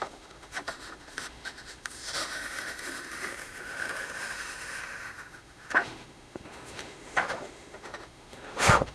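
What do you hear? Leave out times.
Protective plastic film being peeled off a thin metal solder stencil.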